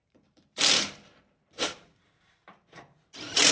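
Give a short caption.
Metal clicks, clanks and rattles from work on a steel electrical breaker panel and its sheet-metal cover: a few sharp clicks first.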